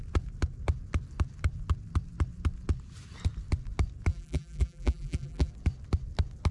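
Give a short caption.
A hammer driving a homemade tent stake into the ground.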